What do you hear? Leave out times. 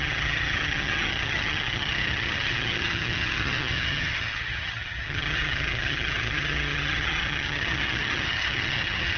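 Rental go-kart at racing speed, heard from on board: the motor's pitch rises and falls repeatedly through the corners over a heavy steady rumble.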